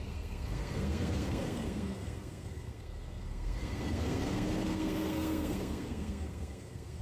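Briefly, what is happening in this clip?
Scania P-series truck diesel engine heard from inside the cab.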